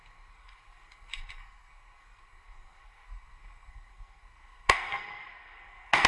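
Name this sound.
pistol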